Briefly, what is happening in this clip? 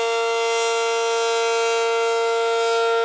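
ACA Cyclone 120 electromechanical outdoor warning siren sounding a loud, steady tone at full pitch.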